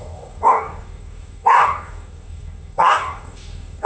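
A dog barking three times, about a second apart.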